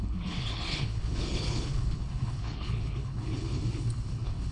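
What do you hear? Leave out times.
Sounds of a fishing kayak on the water.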